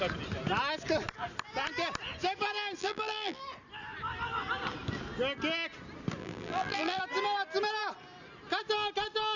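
Players' voices shouting short calls to one another across the field, several times, over a general hubbub, with a few sharp knocks in between.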